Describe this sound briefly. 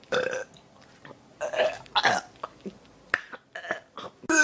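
Human burping: a few short, faint sounds.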